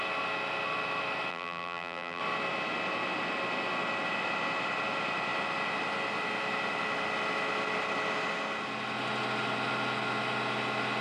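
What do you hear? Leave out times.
Aerial ladder truck's diesel engine running.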